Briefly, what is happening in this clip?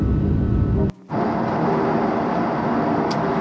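Steady vehicle noise.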